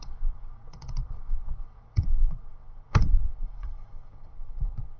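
Computer keyboard keys and mouse buttons clicking in an irregular run, with two heavier clacks about two and three seconds in.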